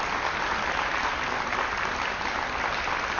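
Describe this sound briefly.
Audience applauding: many hands clapping, steady and even.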